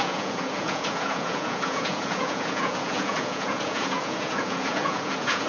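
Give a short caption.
Treadmill motor and belt running steadily under the footsteps of a person and a large dog walking together, with many short clicks and taps from their steps.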